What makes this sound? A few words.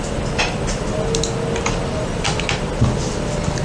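computer keyboard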